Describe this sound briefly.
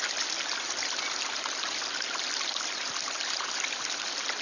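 A stream flowing: a steady, even rush of water, mostly high-pitched with little low rumble, flecked with many tiny splashes.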